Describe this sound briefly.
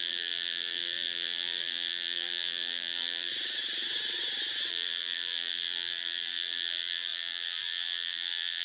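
Steady, high-pitched drone of an insect chorus in the trees.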